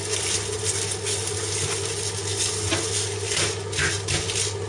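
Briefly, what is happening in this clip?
Plastic cling film crinkling and rustling as hands wrap and fold it tightly around a fish fillet.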